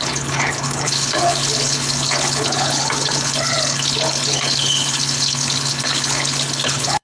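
Chopped onion sizzling in hot oil in a nonstick frying pan while a metal spatula stirs it, scraping and clicking against the pan every second or so. A steady low hum runs underneath.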